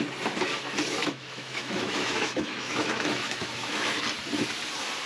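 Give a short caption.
Rustling, scraping and small knocks of cardboard being handled and pressed against a cabin ceiling, in a small boat cabin, over a faint steady low hum.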